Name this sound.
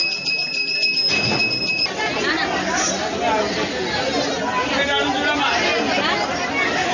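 bell, crowd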